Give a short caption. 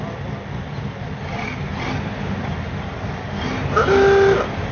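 A motor vehicle running steadily with a low rumble.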